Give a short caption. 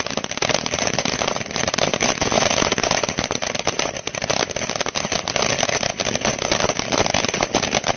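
Winda Liberty Fountain (P3203) ground firework spraying sparks with a dense, continuous crackle.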